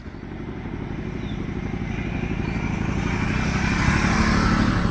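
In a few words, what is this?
ATV engine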